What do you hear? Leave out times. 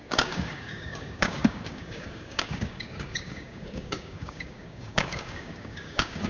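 Badminton rally.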